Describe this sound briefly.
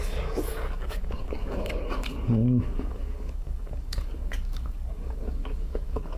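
Close-miked chewing and biting of fried potatoes and other food, with many small wet mouth clicks.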